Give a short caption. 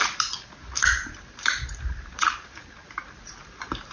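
A person chewing a grape-flavoured gummy candy.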